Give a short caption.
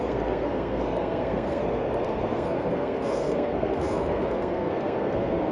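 Steady, even rush of flowing river water.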